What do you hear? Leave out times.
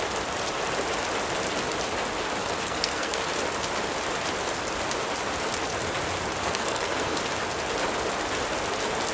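Steady gentle rain falling, an even hiss sprinkled with faint scattered ticks of drops.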